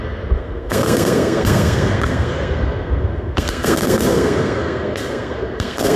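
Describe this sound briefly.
Fireworks display.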